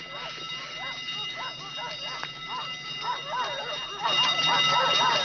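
Several dogs barking and yelping in quick succession, the barking growing louder and denser about three and a half seconds in, as guard dogs close in on a scent.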